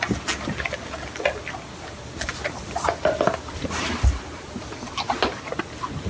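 Soft rustling and scattered light clicks of a nylon grooming sling and its clips being handled and pulled onto a dog. A few sharper clicks and a brief faint squeak come about three seconds in.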